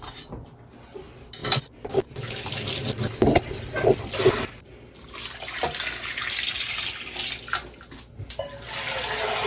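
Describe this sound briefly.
Chopsticks and a knife clicking and scraping against a stainless steel bowl.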